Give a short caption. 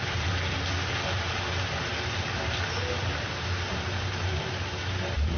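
Squash and vegetables cooking in a steaming pan on the stove.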